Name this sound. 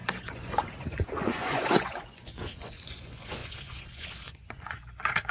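watering can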